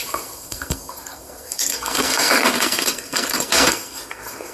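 Small dog chewing a hard dental chew treat: irregular crisp crunches and clicks, thickest in the middle and with one sharp, loud crunch near the end.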